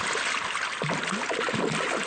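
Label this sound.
fish splashing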